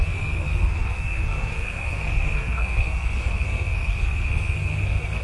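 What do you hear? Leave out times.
Steady, unbroken high-pitched chirring of insects, with a low rumble of wind on the microphone underneath.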